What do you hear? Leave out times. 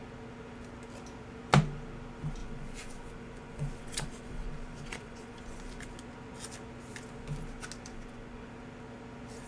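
Trading cards being handled and set down on a table.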